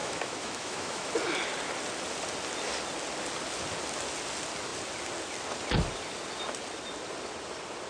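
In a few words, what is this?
car door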